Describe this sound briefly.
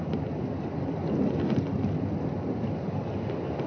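A car driving slowly on a gravel road, heard from inside the cabin: a steady rumble of tyres on loose gravel and the engine, with scattered small clicks of stones.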